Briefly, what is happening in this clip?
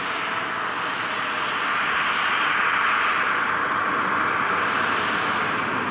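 Jet airliner's engines running with a steady whine.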